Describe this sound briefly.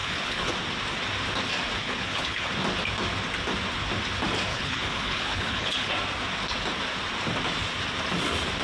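Heavy rain falling steadily, with scattered short sharp taps and drips standing out from the patter.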